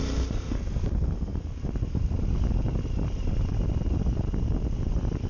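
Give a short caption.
Yamaha Super Tenere's 1200 cc parallel-twin engine running under way, its note rising and falling several times as the bike accelerates and eases off. Heavy wind and road rumble are on the microphone.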